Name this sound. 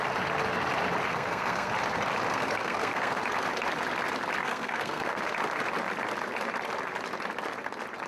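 crowd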